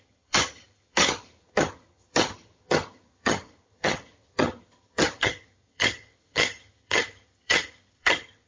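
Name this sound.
hammer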